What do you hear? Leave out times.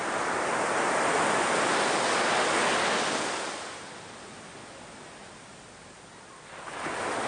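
Sea waves breaking on the beach.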